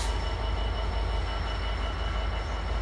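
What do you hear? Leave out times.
Class 66 diesel-electric locomotive's two-stroke V12 diesel engine running under power with a steady deep rumble as it draws a container freight train slowly away. Steady high-pitched tones sit over the rumble.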